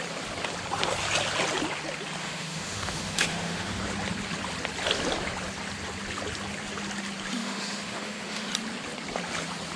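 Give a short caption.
Shallow creek water running and rippling, with the faint steady whir of a spinning reel being cranked through a lure retrieve. A few light clicks.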